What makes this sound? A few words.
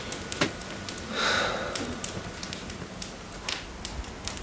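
room tone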